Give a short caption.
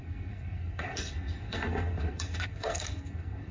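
Kitchen knife chopping garlic on a plastic cutting board: scattered knocks.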